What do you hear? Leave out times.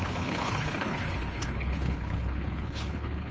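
A box truck drives slowly past close by.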